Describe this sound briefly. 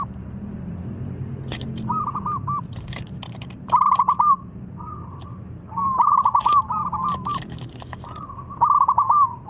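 Zebra dove (perkutut) cooing.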